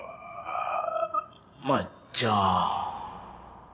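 A man gasping and groaning in pain: two short, sharp cries about two seconds in, each falling in pitch, the second and louder one trailing off slowly.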